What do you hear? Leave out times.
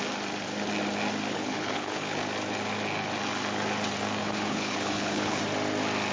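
Bolens walk-behind mulch mower's Briggs & Stratton engine running steadily under load while it cuts grass.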